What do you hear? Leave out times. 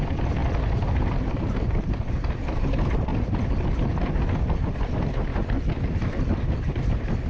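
Wind rushing over the camera microphone while mountain bike tyres roll over a dry dirt and rock trail, with the bike rattling over bumps.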